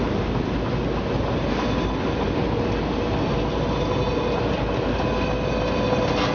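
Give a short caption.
Potato processing line machinery running: electric gear motors and conveyors give a steady mechanical rattle and hum, with scattered knocks as potatoes tumble through the stainless steel machines.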